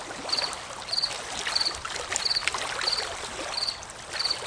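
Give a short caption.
Gentle surf: small waves washing in and easing off in slow swells.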